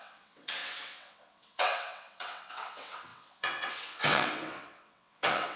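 Clips being taken off a metal-caged squirrel-proof peanut feeder and its parts handled, giving about six sharp clicks and clatters of metal and plastic, each dying away quickly.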